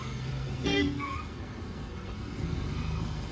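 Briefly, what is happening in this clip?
Road traffic going by.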